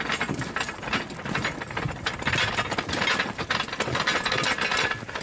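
A loaded metal-framed hand trolley being wheeled over a rough path: a dense, irregular clatter of the wheels and frame, with the load of old spanners rattling and clanking together. It eases off near the end.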